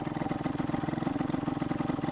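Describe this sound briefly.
Honda CR85 two-stroke single-cylinder engine running steadily at around idle through its stock exhaust.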